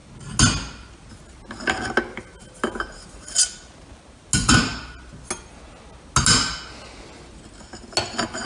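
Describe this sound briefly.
Metal clutch discs from a John Deere 60 PTO clutch pack clinking as they are slid off the splined hub and set down one by one on a stack.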